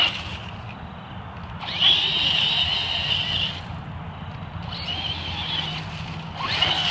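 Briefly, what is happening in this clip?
Traxxas Stampede VXL RC truck's brushless motor and drivetrain whining at high speed on a 3S LiPo, the pitch rising and falling with the throttle.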